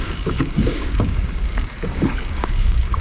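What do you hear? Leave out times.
Handling noise on a Hobie Compass kayak while a hooked fish is brought in: irregular small knocks, clicks and water sounds over a low rumble.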